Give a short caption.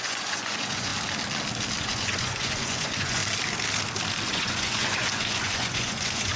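Garden fountain's jet falling back as spray into a stone basin.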